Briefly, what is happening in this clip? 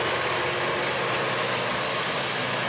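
GO Transit MP40 diesel-electric locomotive pulling away under power.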